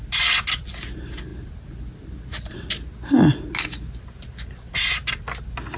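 Broad chisel-tip felt marker stroking across marker paper in short hisses as a swatch block is colored in, with soft handling clicks between strokes. About halfway through, a brief low sound falling in pitch stands out as the loudest thing.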